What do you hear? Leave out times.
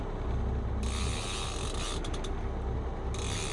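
Fishing reel being wound in to bring up a hooked fish.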